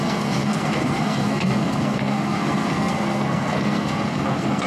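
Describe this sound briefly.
Heavy demolition machinery with diesel engines running steadily.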